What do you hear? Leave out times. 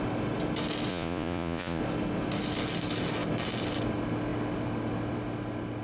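Stick-welding arc crackling and sizzling in irregular bursts as the electrode is struck and run, stopping and restarting several times, over a steady low hum.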